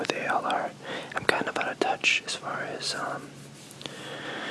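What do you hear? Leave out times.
Whispered speech, with faint clicks and light rustles of hands on glossy magazine pages.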